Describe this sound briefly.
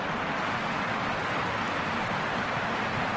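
Shallow, rocky mountain river running steadily over and around rocks: an even rush of water with no breaks or distinct splashes.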